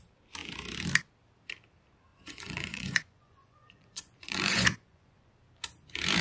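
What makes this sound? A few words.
magnetic balls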